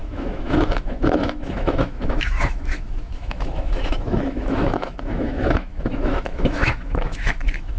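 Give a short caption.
Close-up crunching and chewing of soft, flavoured powdery ice. A metal spoon scrapes through the ice in a plastic tub. The crackling is dense and irregular throughout.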